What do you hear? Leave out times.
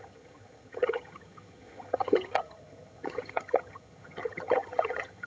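A hooked largemouth bass splashing and thrashing at the surface beside the boat while water sloshes and drips, as the fish is landed.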